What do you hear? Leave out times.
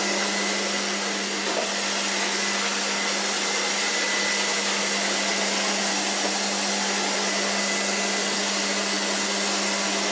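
Robot vacuum cleaner running: a steady motor whir with a constant low hum and a faint high whine.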